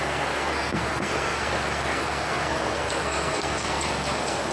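Steady hiss of a kayak gliding through floodwater, with two light knocks about half a second in. Over the last two seconds comes a quick run of short high chirps, about four a second.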